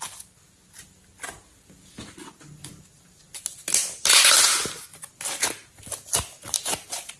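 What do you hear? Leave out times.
Thick slime being handled by hand: moulded pieces squeezed, pulled apart and pressed together, giving irregular sticky clicks, pops and crackles.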